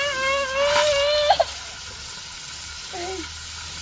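A high-pitched voice holds one long, steady 'aaah' for about a second and a half, then a brief short vocal sound follows about three seconds in.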